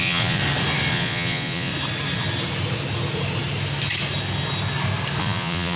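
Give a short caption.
Steady hum and hiss of the ventilation fans and equipment inside a space station module.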